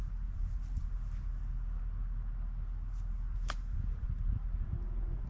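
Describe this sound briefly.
A golf club striking the ball on a short chip shot.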